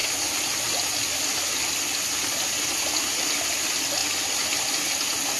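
Steady running water, an even flow with no breaks.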